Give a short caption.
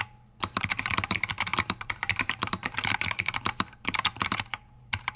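Typing on an Alps64 custom mechanical keyboard with modded Alps White switches and Apple Extended Keyboard II (AEKII) keycaps: a dense run of key clacks, broken by a few brief pauses.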